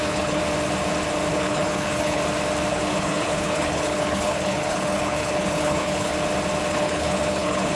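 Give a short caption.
Skid steer loader running steadily under load, its engine and hydraulics driving a rotary soil loosener that spins in the ground and sprays dirt. A steady machine hum that holds one pitch, with a rushing noise over it.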